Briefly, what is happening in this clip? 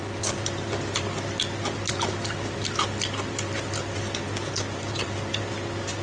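Close-up eating sounds of fish curry: soft wet chewing and lip smacks with scattered small clicks, over a steady low hum.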